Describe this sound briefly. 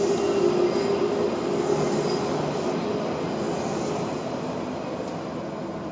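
Odakyu Line electric commuter train passing over a level crossing.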